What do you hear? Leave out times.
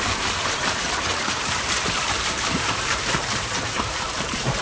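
Steady hiss of running, trickling water, with fine crackling splashes throughout.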